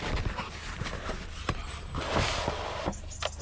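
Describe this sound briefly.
Footsteps and the knocks and rustles of a parcel being carried and set down on a doorstep, over a steady low rumble.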